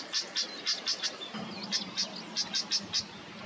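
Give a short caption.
Stonechat calling: runs of quick, hard clicking notes, with now and then a single thin whistled note before a run.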